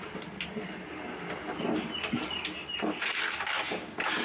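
Paper backing crackling and rustling as it is peeled off a self-adhesive sound-deadening mat pressed onto a car's roof panel, faint at first and growing louder about three seconds in.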